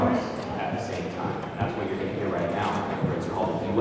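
Indistinct voices murmuring, with scattered light clicks and knocks, quieter than the clear speech on either side.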